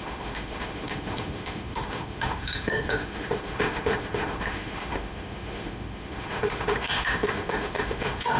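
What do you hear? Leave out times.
Small metal scabbard fitting with a ring being handled and fitted by hand at a bench vise: scattered light metallic clicks, taps and clinks.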